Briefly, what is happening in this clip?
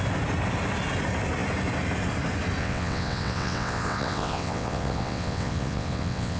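Mixed freight train's cars rolling past, a steady loud noise of wheels on the rails.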